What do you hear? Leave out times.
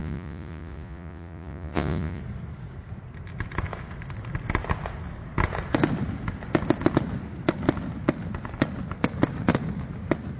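Fireworks display.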